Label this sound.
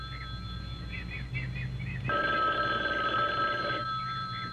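telephone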